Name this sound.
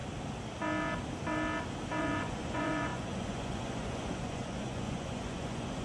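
alarm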